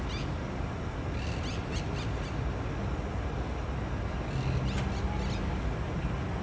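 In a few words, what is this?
bird flock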